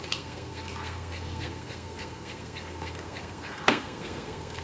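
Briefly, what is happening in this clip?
Dog panting.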